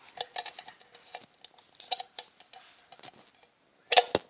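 Footsteps and handling noise from a camera carried by hand while walking: a run of soft, uneven taps and clicks, with one louder knock about four seconds in.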